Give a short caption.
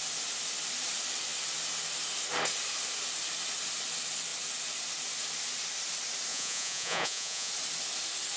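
Steady hiss of compressed air blowing through a Harbor Freight HVLP paint spray gun during spraying, with three brief louder surges and a faint low hum beneath.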